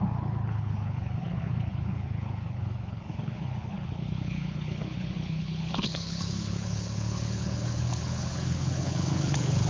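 An engine running steadily at a low, even pitch, with one sharp click about six seconds in.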